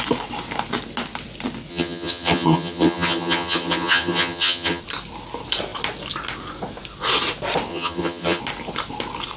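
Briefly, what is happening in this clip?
Close-up eating sounds of crispy deep-fried pork being bitten and chewed: a dense, irregular run of sharp crunches and crackles mixed with wet chewing.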